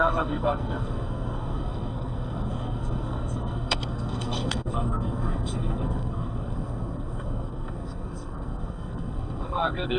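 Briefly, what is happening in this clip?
Steady low hum of a lorry's engine and road noise heard inside the cab.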